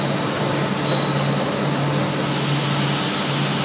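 Milling machine running with a steady hum while its end mill cuts the workpiece, fed toward the marked line.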